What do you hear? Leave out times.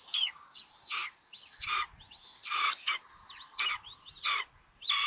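Nestling birds of prey begging in the nest while being fed.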